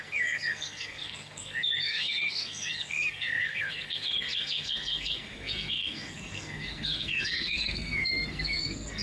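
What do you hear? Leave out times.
Birds singing in a dawn chorus.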